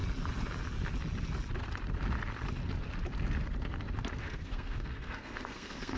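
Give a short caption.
Mountain bike riding over a rocky, gravelly trail: tyres crunching and the bike rattling, with many small clicks and knocks, under a steady rumble of wind buffeting the microphone.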